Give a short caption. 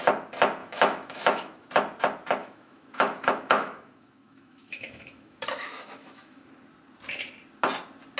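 Chef's knife chopping a red onion on a plastic cutting board.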